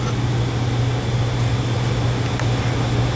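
Steady low background hum with a single short, sharp click a little after halfway.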